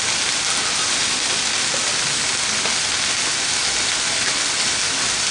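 Steady sizzle of mushrooms and onions sautéing in olive oil in a pot, with a few faint clicks.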